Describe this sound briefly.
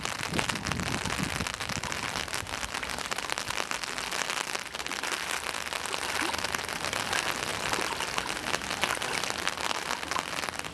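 Rain falling onto the standing water of a flooded street, a steady hiss.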